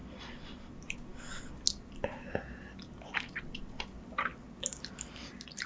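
Close-miked chewing with a full mouth: wet, irregular mouth clicks and smacks.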